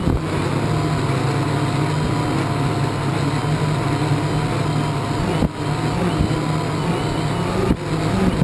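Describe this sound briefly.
Quadcopter's electric motors and propellers running steadily in flight, heard from a camera on the frame: a low hum with a wavering higher whine as the motors keep adjusting speed, over a noisy rush. The sound briefly dips a couple of times.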